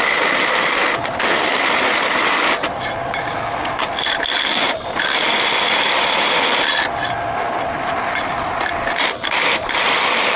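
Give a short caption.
A large drill bit cutting into a steel block on a Millrite milling machine: the motor and spindle running, with rapid irregular clicking from the bit in the cut and a thin whine at times.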